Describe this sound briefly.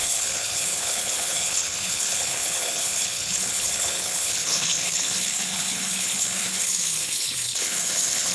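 Angle grinder with a flap disc running steadily against the steel head of a hammer, sanding and polishing the metal.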